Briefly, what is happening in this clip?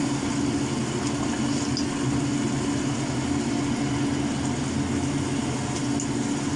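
Water boiling hard in a stainless steel wok as choy sum blanches, a steady bubbling hiss under a low hum. There are a couple of faint ticks as chopsticks turn the leaves.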